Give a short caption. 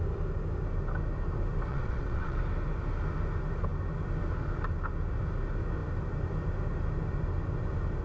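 Steady in-flight noise of a military transport aircraft.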